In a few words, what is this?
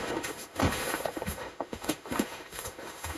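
footsteps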